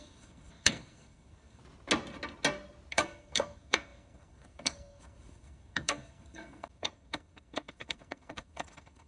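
Metal wrench clicking and knocking on the brake line nuts of a master cylinder as they are broken loose with a line wrench: separate sharp clicks every half second to a second, then a run of quicker, lighter ticks from about six and a half seconds in.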